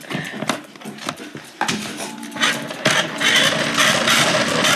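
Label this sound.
RC car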